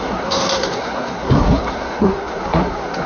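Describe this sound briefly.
Drinking from a glass of water.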